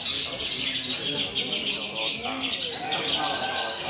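Long-tailed shrike (cendet) singing a fast, unbroken run of high chirps and chatters.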